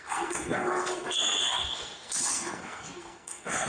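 Table tennis balls tapping off bats and tables, a few sharp clicks about a second apart, one with a brief ring.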